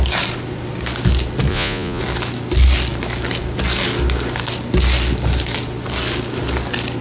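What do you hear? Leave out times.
Sourdough being kneaded by hand in a mixing bowl: irregular wet squelches and tearing sounds as the sticky dough is squeezed, stretched and pressed, with soft thumps of the dough against the bowl.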